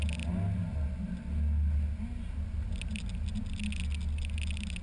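Open-top Mazda Miata driving: steady low wind and road rumble with the engine running under it, swelling briefly about one and a half seconds in. A rapid high-pitched ticking comes and goes near the start and again from about three seconds in.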